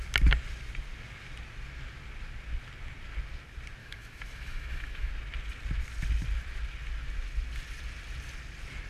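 Bicycle riding over a wet, puddled path: wind buffets the handlebar-mounted camera's microphone as a steady low rumble, with tyre hiss from the wet surface. Two sharp knocks about half a second in are the loudest sounds.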